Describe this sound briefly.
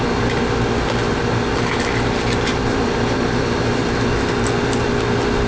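Steady mechanical hum of machinery running, with a few faint light clicks and crinkles as small tackle and a plastic packet are handled.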